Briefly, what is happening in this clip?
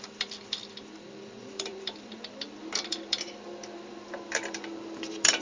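Ratchet and socket on a long extension clicking and clinking against metal while the oil pan bolts are run in and fastened: irregular sharp clicks.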